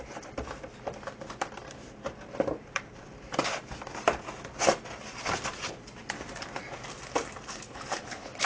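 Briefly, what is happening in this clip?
Plastic shrink-wrap crinkling and tearing as a hobby box of trading cards is unwrapped, with the cardboard box opened and its foil packs handled. It comes as a string of irregular crackles and rustles.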